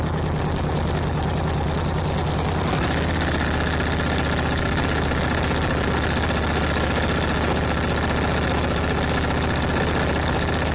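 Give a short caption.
Car engine and road noise while driving, a loud steady drone.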